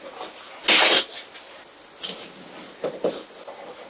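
Hands handling a taped cylinder of glued wooden staves: one short, louder scrape about a second in, then a few faint taps and rubs.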